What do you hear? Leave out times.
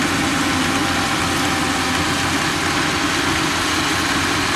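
Yanmar YH850 rice combine harvester's diesel engine and machinery running steadily.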